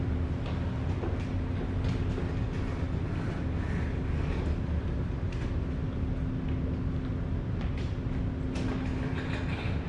Calgary +15 Canterra bridge
sound of the bridge on the +15 walkway
Alberta, Canada